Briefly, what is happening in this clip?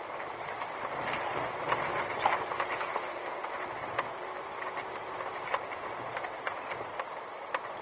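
VW T5 van crawling slowly along an unpaved gravel track, heard from inside the cabin.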